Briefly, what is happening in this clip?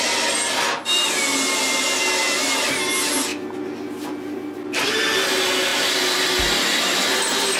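Power drill boring through steel plate, the bit cutting with a high wavering squeal. It runs in several stretches with short pauses between.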